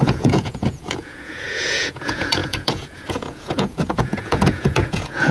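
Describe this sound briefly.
Irregular clicks and knocks of plastic bumper trim and a push-in plastic clip being worked into place by hand around a car's fog light.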